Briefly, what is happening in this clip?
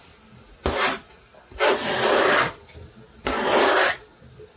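Chopped green onion, napa cabbage leaves and garlic scraped off a flexible plastic cutting board into a pot of soup.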